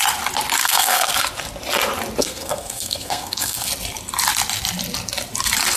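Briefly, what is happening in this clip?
Close-miked crunching and chewing of seasoned fried chicken: crisp bites into the coating, one after another, with wet chewing in between.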